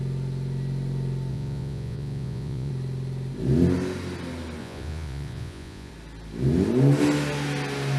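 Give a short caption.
Ford Focus ST's turbocharged 2.0-litre four-cylinder heard through a new ACCELATEC Sport stainless steel cat-back exhaust: it starts and settles into a steady idle.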